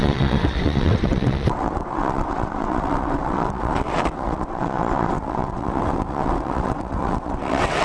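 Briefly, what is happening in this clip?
Alfa Romeo Stelvio's 2.0-litre turbocharged four-cylinder engine under way, heard from outside the car with tyre roar on the road and wind on the microphone. The sound is steady.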